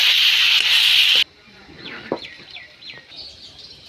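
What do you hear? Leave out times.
Sliced tomatoes frying in hot oil in a wok over a wood fire.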